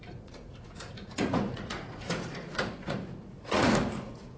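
Metal control panel of a gas range being handled and fitted into place: a few faint taps and scrapes, then one louder clunk about three and a half seconds in as it seats on the front brackets.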